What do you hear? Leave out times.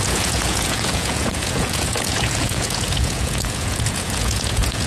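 Steady rain falling, with many sharp individual drop hits.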